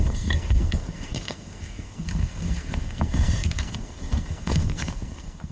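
A cat rubbing and bumping its face and fur against the camera, giving irregular close rustles, low thumps and small clicks on the microphone. The sound cuts off suddenly near the end.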